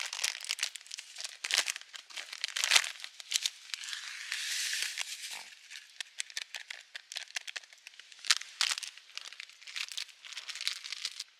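A plastic snack-style pouch crinkling and crackling as it is handled. From about 3.7 to 5 seconds in, dry granules pour out of it into a wooden bowl with a steady hiss, followed by more crinkling of the bag.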